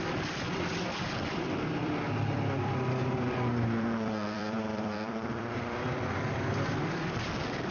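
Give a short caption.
Folkrace car's engine heard from inside the stripped cabin, revving hard under racing load and rising and falling with the throttle.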